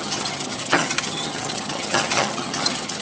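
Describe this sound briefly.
EntrePack HT-641 flow-wrapping machine running as it wraps items in clear plastic film: a steady rattling, crackling machine noise over a low hum.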